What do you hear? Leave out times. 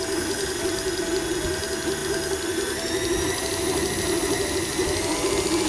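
KitchenAid stand mixer running steadily, its beater working pastry dough of flour, margarine and egg in the steel bowl, at the stage where the dough has turned crumbly and sandy.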